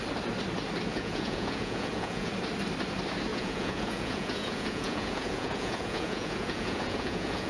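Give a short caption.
HO scale model passenger cars rolling past on track: a steady rolling clatter of wheels on rail.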